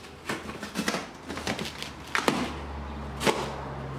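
A cardboard box being handled and its packing tape picked at and pulled open: a string of short scrapes and crackles, over a low steady hum.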